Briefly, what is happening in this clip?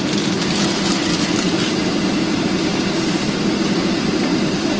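Steady cabin hum inside a Boeing 757 as it taxis, the engines at idle under the air-conditioning noise, with a faint steady tone.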